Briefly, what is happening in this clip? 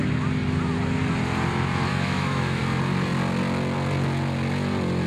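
Trophy truck engines at race speed.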